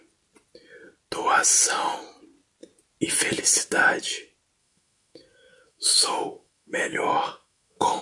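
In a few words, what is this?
scratching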